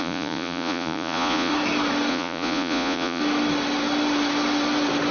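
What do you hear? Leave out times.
Vitamix blender motor puréeing chickpea hummus.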